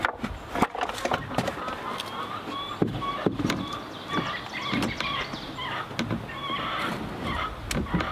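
Irregular wooden knocks and clatter as a door panel of glued tongue-and-groove boards is handled and set against the front of the wooden nest boxes.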